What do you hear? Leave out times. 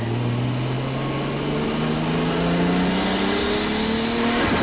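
Nissan RB25DET Neo turbocharged 2.5-litre straight-six, heard from inside the engine bay while the car accelerates through the gears. The engine note climbs in pitch in several pulls, each broken by a drop at a gear change, with stretches of steadier cruising between them. Strong turbo and intake hiss rides over the hardest pulls.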